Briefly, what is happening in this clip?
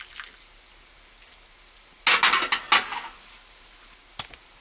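Thickened apple syrup poured from a small stainless steel saucepan over baked apples in a bowl, a faint trickle and drip.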